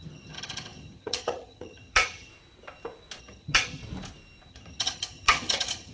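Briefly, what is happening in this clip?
Butterfly hollow-wall anchors being pushed and tapped by hand into drilled holes in a partition wall board: irregular clicks, taps and knocks.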